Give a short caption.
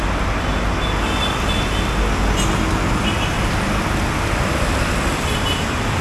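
Busy intersection traffic heard from above: a steady rumble of car and motor-scooter engines and tyres passing.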